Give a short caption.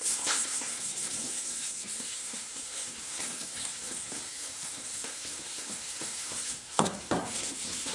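Wet sandpaper on a hand sanding pad scrubbed back and forth over a wet, sealed fibreglass body-panel plug: a rasping hiss with short strokes and a few knocks, pausing briefly now and then.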